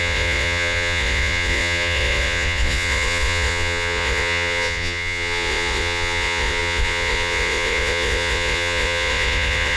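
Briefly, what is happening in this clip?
Electric go-kart motor whining steadily, its pitch dipping and rising as the kart slows and speeds up through the corners, over a low rumble.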